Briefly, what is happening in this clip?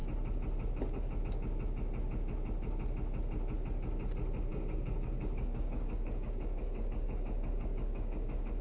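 LMTV truck's diesel engine running steadily, heard from inside the cab.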